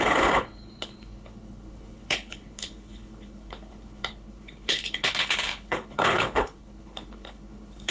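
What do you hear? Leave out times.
Hands working a rubber tyre and foam insert onto a chrome RC truck wheel: scattered light clicks and clinks of the wheel being handled, with a few longer scraping, rubbing bursts.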